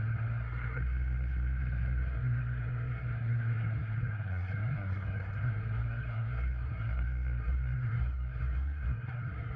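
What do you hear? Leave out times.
Yamaha YXZ1000R side-by-side's three-cylinder engine running steadily under way, heard from inside the cab, with a steady high whine over the engine note.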